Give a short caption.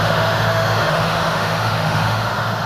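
Kubota L5018 tractor's four-cylinder diesel engine running steadily while driving a rotary tiller through dry field soil.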